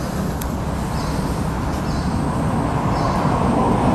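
Outdoor ambience: a steady low rumble and hiss, with a short high chirp repeating about once a second and a single click about half a second in.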